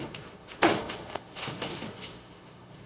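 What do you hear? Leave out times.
A kitten mews.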